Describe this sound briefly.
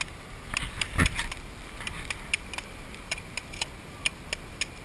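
Chef's knife cutting open a sea urchin's shell.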